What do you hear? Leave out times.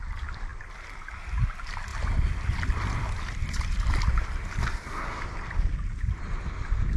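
Creek water running steadily.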